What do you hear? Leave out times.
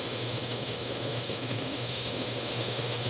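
Lamb pieces searing in a cast-iron skillet: a steady high sizzle, with a low hum underneath.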